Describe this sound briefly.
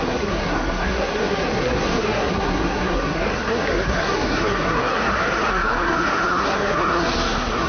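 R68 subway train running past a station platform at speed.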